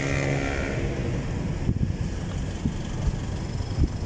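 A motor vehicle's engine running close by, its steady hum ending about half a second in, over a continuous rumble of traffic noise.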